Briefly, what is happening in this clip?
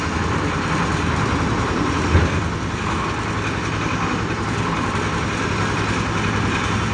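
Concrete mixer with lift running on test.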